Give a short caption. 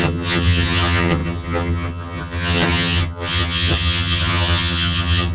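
Daiwa BG MQ 2500 spinning reel being cranked to bring in a hooked redfish: a steady whirring with a few sharp clicks.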